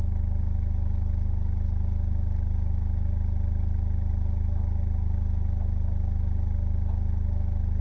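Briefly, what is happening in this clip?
The 2015 Mercedes CLA45 AMG's turbocharged 2.0-litre four-cylinder is idling through the stock exhaust, still warming up after a cold start.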